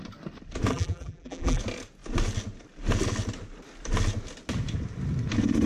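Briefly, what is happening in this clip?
Husqvarna TC 300 dirt bike engine.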